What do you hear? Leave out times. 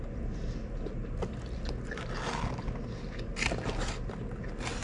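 Fried chicken being eaten out of a paper carton: the carton rustles and crinkles a few times as pieces are torn off, with bites and chewing in between.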